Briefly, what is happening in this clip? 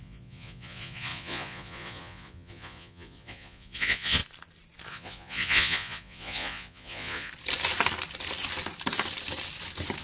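Dry soap being crushed by hand: rolled soap curls and handfuls of thin soap shavings crinkling and crackling between the fingers, with several louder crunches.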